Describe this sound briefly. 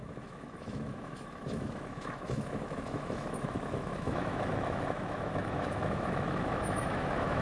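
Scania R650 timber truck's V8 engine running under way, with its snow-chained tyres on a snowy road.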